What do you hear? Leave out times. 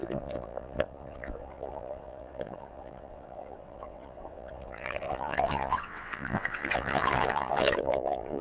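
Rushing waterfall stream heard with the action camera's microphone under the water: muffled gurgling and bubbling.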